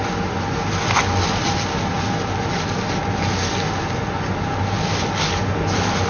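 Hands rustling over a macaw's feathers, the tape sling and a towel, with a sharp tick about half a second in and a steady faint tone underneath.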